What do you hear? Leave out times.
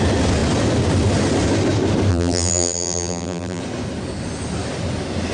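Double-stack intermodal container train rolling past: steady rumble and clatter of freight car wheels on the rails.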